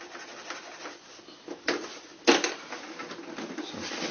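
Handling noise from a Casio keyboard's plastic case: rubbing and light clicks, with two loud knocks about one and a half and two seconds in as the keyboard is turned over and set down.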